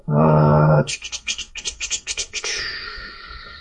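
A short hummed "mm", then a quick run of about ten scratchy strokes, about six a second, close to a microphone.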